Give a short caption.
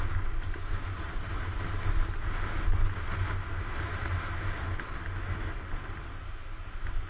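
Steady wind rumble on the microphone of an action camera riding on a mountain bike, mixed with the hiss of knobby tyres rolling on asphalt.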